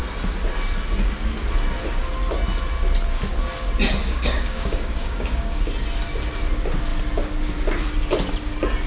mettmann, kreuzstrasse, schritte, glocken
schritte in kleiner gasse auf steinpflaster, mittagsglocken der st. lambertus kirche
soundmap nrw: social ambiences/ listen to the people - in & outdoor nearfield recordings